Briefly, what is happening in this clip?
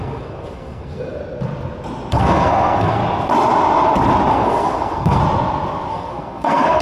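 Racquetball rally in an enclosed court.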